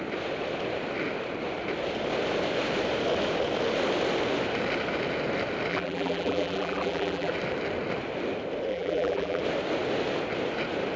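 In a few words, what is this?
wind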